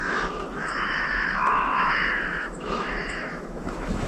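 Crows cawing: a run of harsh caws, several overlapping, as from more than one bird.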